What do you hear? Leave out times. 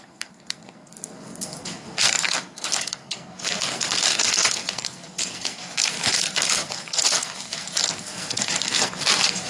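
Clear plastic packets crinkling and rustling in irregular bursts as they are picked up and handled.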